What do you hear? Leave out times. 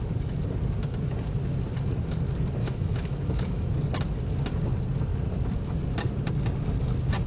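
Cabin noise of a car driving on an unpaved gravel road in wet weather: a steady low rumble of engine and tyres, with scattered small ticks throughout.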